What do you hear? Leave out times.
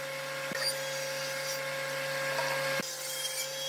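A bandsaw running and cutting through a pine board, its tone wavering as the blade works.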